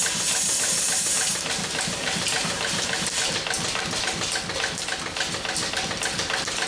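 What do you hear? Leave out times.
Two light metallic clicks.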